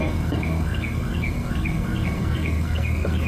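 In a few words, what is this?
woodpecker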